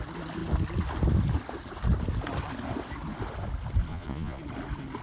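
Shallow muddy water sloshing and splashing as a fine-mesh mosquito net is dragged through it, with irregular low thumps throughout.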